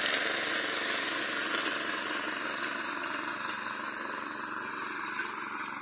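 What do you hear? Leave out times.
Small petrol engine on a walk-behind brush cutter running steadily while its spinning blades cut through weeds and saplings.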